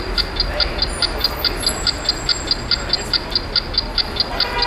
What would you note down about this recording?
Shop of watches, urban traffic.